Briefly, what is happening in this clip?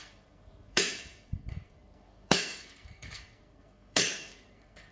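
Hand hammer striking a hot-cut chisel held on a red-hot steel bar on the anvil, splitting the bar's end.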